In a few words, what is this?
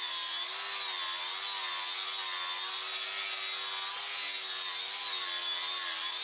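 angle grinder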